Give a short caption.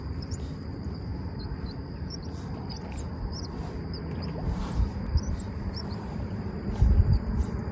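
Steady high insect buzz from the marsh grass, with scattered faint chirps and ticks.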